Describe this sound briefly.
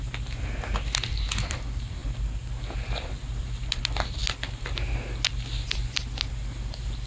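A kitten playing on denim jeans: soft scratching and rustling as its claws and paws work the fabric.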